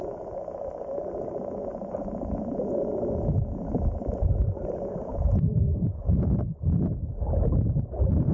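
Water sloshing and gurgling around an underwater camera held at the sea surface. A little over halfway through the sound turns dull and muffled, with irregular low whooshes and thuds of moving water.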